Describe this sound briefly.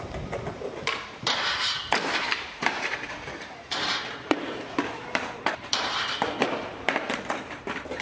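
Skateboard on a metal stair handrail: the board grinding and sliding along the rail in repeated passes, with sharp knocks and rolling wheels, and people's voices mixed in.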